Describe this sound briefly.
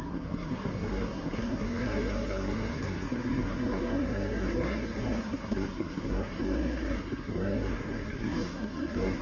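Gasgas TXT 250 two-stroke single-cylinder trials bike engine being ridden.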